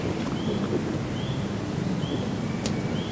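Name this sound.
bird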